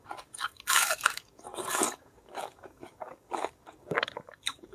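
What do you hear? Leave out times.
Close-miked eating of a meal of raw vegetables and fried chicken: crunchy bites and chewing.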